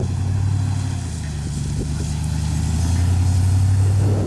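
Chevy Tahoe driving slowly, heard from outside: a deep, steady low rumble that shifts between two low pitches, weakening about a second in and swelling again about three seconds in.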